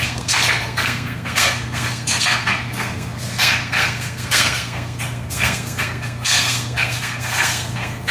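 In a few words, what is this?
panting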